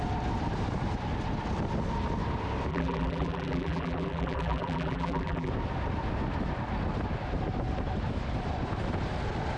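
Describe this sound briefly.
Sodi RT10 go-kart engine heard from the driver's seat while racing, its pitch rising and falling with throttle through the corners, with wind noise on the microphone.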